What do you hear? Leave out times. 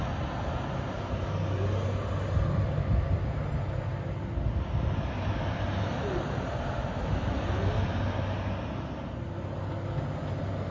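Doosan DX225LC-3 crawler excavator's diesel engine running steadily under load while the boom and arm are worked and the upper structure swings.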